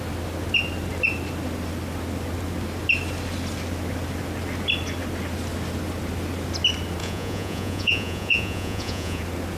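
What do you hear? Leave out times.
Yellow-billed kingfisher calling.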